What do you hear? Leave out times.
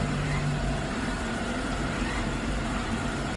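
Samsung robot vacuum cleaner running, a loud steady whir of its suction motor and brushes.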